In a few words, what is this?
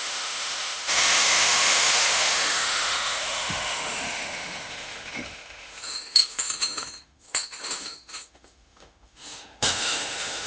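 angle grinder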